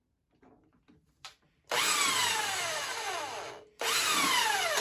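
Hitachi handheld drill boring a hole into a drill press's top cover, in two runs of about two seconds and one second, its motor whine falling in pitch during each run.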